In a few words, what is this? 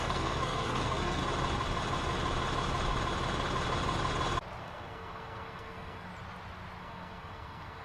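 engine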